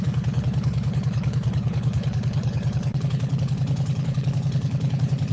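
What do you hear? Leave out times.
Harley-Davidson FXDRS 114's Milwaukee-Eight 114 V-twin breathing through an aftermarket Blow Performance 3 Step exhaust.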